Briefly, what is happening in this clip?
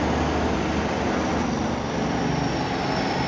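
Diesel engines of big-rig semi-tractors running as the trucks pull slowly past.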